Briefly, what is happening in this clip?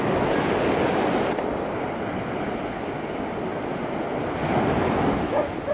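Small waves breaking and washing up a sand beach.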